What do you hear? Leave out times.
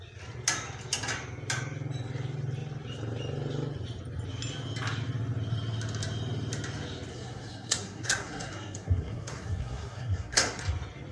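Sharp metal clicks and taps of pliers working on the copper pipe fittings at a refrigerator compressor, in two clusters, over a steady low machine hum.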